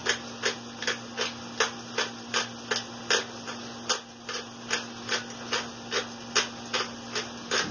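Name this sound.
grinder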